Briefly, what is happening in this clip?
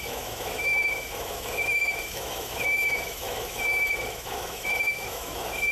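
Steam train at a station.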